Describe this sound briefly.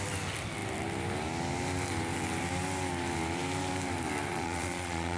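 Two-stroke petrol brush cutters with nylon trimmer line cutting grass. The engines' pitch rises and falls over and over as the operators rev up and ease off with each sweep. One machine is close and others run further off.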